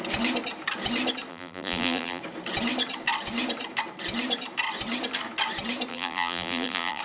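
Sears Suburban 12's 12 hp Tecumseh single-cylinder engine cranking slowly on its starter, about two compression strokes a second, without firing. It turns over sluggishly on a weak battery and does not start.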